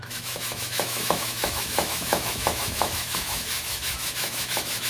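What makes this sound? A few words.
tray of sugar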